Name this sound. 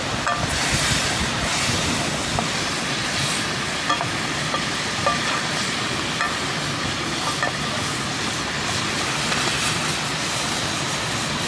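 frying meat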